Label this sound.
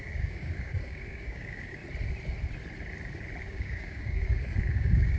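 frogs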